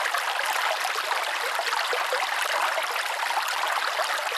Derrysallagh, Geevagh, Co. Sligo, Ireland - Babbling Stream
Recorded in the middle of a calm sunny day. Zoom H1 positioned as close to the surface of the stream as possible.
Connacht, Ireland, 19 June 2019